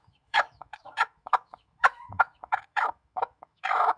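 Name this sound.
chicken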